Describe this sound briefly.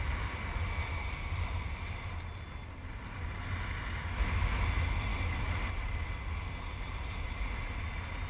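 Wind rushing over the microphone of a paraglider climbing on a winch tow.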